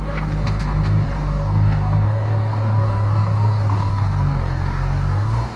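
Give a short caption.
JCB 3DX backhoe loader's diesel engine running under changing load as the front loader bucket scoops, pushes and dumps soil, with scattered clanks and knocks. A reversing alarm beeps in two short runs while the machine backs up.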